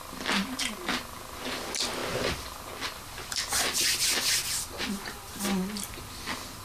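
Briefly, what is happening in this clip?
Mostly quiet, with scattered small clicks and soft low mouth sounds.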